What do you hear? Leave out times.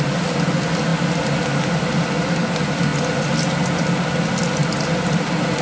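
Steady machine hum, like a kitchen appliance motor.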